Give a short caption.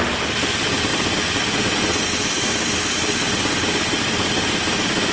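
Hardinge lathe spindle running and cutting a part from a blank, a loud steady machine noise.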